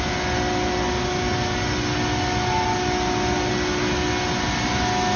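EREMA plastic recycling plant running: a steady machinery drone with a few constant tones held above it.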